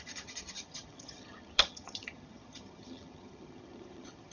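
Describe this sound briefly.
Ink pen scratching across a paper comic cover in quick hatching strokes.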